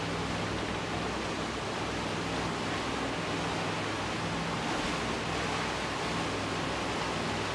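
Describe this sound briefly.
The twin Chrysler V8 marine engines of a wooden motor yacht running steadily under way: an even low hum under a constant hiss of wind and water.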